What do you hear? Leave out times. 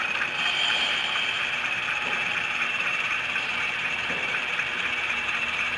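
HO-scale model freight train rolling along the layout track: a steady rattle of small metal wheels on rail, with a constant high whine, and a few faint clicks as the cars cross rail joints and turnouts.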